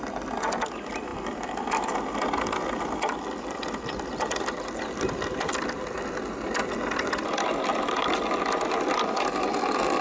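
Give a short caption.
A ball rolling along plastic rain-gutter channels: a continuous rattling rumble full of small clicks as it runs down the track.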